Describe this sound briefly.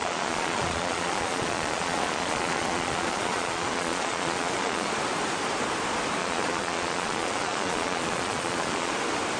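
Fast-flowing river water rushing steadily past a concrete bank.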